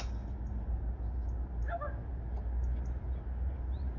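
Outdoor ambience over a low steady rumble, with one sharp click just after the start. A short bird call comes about one and a half seconds in, and faint high bird chirps are scattered through.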